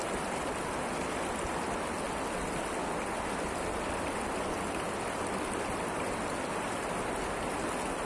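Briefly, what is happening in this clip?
Mountain river flowing, a steady, unbroken rush of water.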